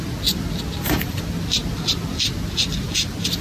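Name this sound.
pen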